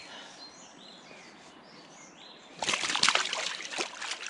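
Sudden splashing in shallow river water as a released chub kicks free of the angler's hands, about three seconds in. Before it, faint bird calls over the quiet riverside.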